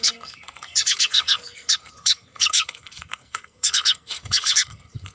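Sparrows chirping in repeated bursts of quick, harsh, high calls while being handled in a wire cage trap, with a few dull handling thumps near the end.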